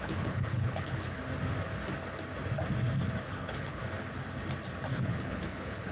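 Computer mouse clicking: faint, sharp, scattered clicks as lines are picked one after another, with soft low thuds in between.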